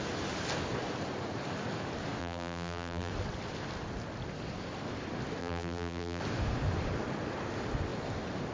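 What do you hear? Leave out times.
Rough sea with waves breaking and surf rushing, and wind buffeting the microphone in uneven low gusts.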